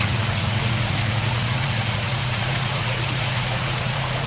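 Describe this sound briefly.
Canal lock water gushing through and over the wooden top gates into the lock chamber, a steady rushing hiss. Underneath, the narrowboat's engine idles with a steady low hum.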